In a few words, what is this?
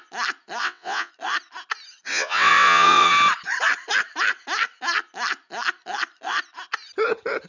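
laughter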